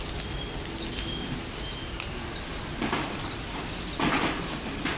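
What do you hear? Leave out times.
Dry leaf litter crackling and rustling as a baby long-tailed macaque squirms and crawls on the ground.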